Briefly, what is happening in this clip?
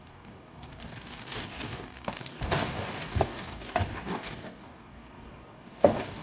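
Rustling and crinkling of something being handled close to the microphone.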